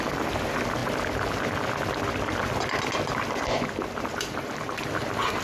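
Thin fish curry with elephant apple bubbling at a rolling boil in a pan: a steady crackling bubble hiss, with a few sharper clicks in the second half.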